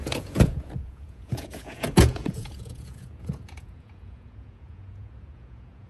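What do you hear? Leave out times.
Handling knocks and clunks inside an SUV's cabin, over a low rustle.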